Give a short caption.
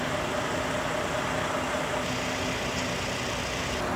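An engine or motor running steadily.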